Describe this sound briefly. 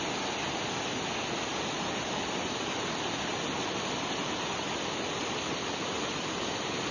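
River water rushing under a bridge: a steady, even sound of fast-flowing water that does not change.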